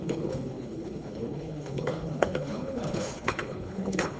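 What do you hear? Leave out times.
Cutlery clinking against dishes during a meal.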